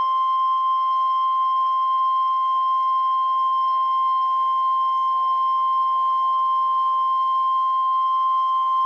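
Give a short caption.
NOAA Weather Radio warning alarm tone.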